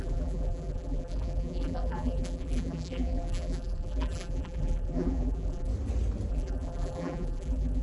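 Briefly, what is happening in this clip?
A rattan chair frame being dismantled by hand: faint working noises.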